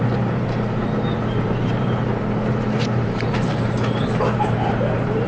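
A steady low hum, with a few faint clicks of game cards being handled and shuffled in the hands.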